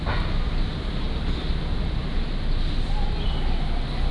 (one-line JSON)
{"title": "龍圖公園, Taipei City - in the Park", "date": "2015-06-04 16:32:00", "description": "in the Park, Bird calls, Chat", "latitude": "25.03", "longitude": "121.54", "altitude": "20", "timezone": "Asia/Taipei"}